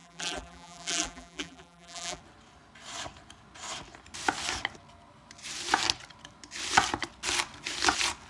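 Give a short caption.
Chef's knife cutting ginger and mushrooms on a wooden cutting board.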